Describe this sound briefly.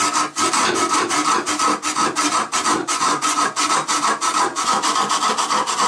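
Restored hand saw cutting a wooden block clamped in a bench vise, in quick back-and-forth strokes.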